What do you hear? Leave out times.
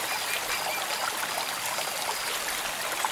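Steady rush and splash of running water from a small waterfall. Behind it are a faint, evenly repeating insect chirping and a couple of brief high bird chirps.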